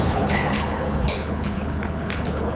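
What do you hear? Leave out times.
Giant pendulum ride's drive machinery running on a test run: a steady low hum with a faint whine that rises and falls.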